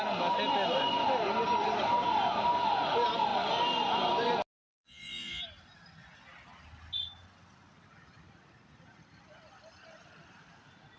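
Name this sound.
siren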